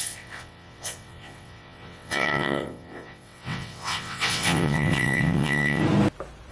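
Glass bowl of oats clinking down into a microwave oven, the door shutting, then the microwave beeping twice and running with a steady hum that cuts off suddenly.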